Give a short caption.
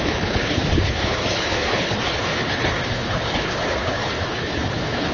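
Hurricane Beryl's wind and heavy rain.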